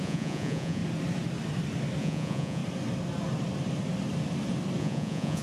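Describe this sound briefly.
CTA CRRC 7000 Series 'L' car running along the track, heard from inside the car: a steady low rumble of wheels on rail with a faint steady tone above it.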